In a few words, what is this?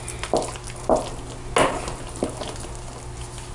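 potato masher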